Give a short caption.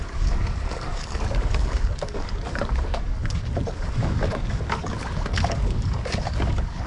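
Wind buffeting the microphone over water lapping against a small skiff's hull, with scattered knocks and clicks.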